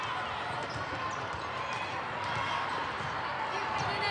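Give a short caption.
Steady din of many overlapping voices from players and spectators during a volleyball rally, with scattered sharp thumps of volleyballs being hit and bouncing.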